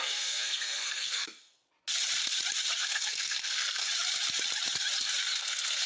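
Flock of feral pigeons feeding on grass: scattered sharp taps and clicks over a steady hiss, after a brief drop-out about one and a half seconds in.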